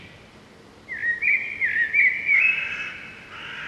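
A bird singing: a brief note at the start, then a run of short warbling, whistled phrases from about a second in, trailing off near the end.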